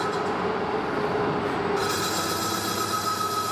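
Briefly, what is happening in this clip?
VTC60 CNC vertical lathe turning the inner bore of a wheel hub: the machine and cutting tool run steadily with coolant spraying on the work.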